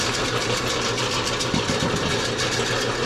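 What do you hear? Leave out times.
Belt-driven motorized meat grinder running steadily with a constant hum as raw pork is fed through it and ground.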